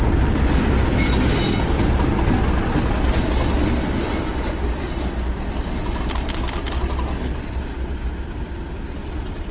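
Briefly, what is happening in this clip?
Class 37 diesel-electric locomotive with its English Electric V12 diesel engine running light engine past.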